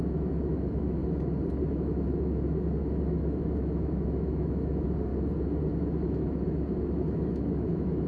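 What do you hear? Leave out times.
Steady roar of an Airbus A320 cabin in cruise flight, engine and airflow noise heard from a window seat.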